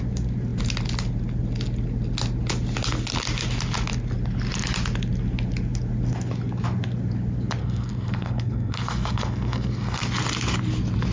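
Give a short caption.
Paper snack sleeve crinkling and the crisp breading of a fried ground-meat cutlet crackling as it is handled and torn apart, in several bursts of crackle over a steady low hum.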